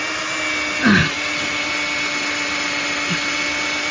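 Electric drill running at a steady pitch as it bores through steel that is hard going, starting abruptly, with a brief louder moment about a second in.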